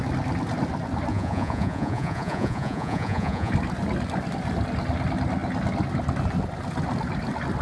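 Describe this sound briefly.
Classic inboard boat engines idling at the dock with a steady low burble.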